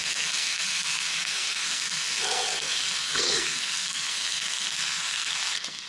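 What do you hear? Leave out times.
Steak and mushrooms sizzling on a hot slate over a wood campfire.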